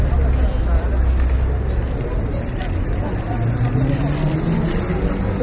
Via Libertà, Palermo domenica mattina
Passeggiata con biciclette di bambini... monopattini... (Romanlux) (edirol R-09HR)
PA, SIC, Italia